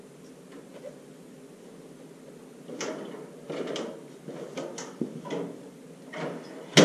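Knocks and rattles of a stepladder as a person climbs down its rungs, followed by one louder clatter near the end as the ladder is handled.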